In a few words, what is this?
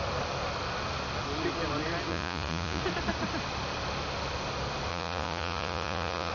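voices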